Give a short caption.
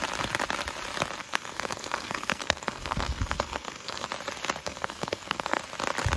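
Rain falling steadily as a dense patter of drops close by.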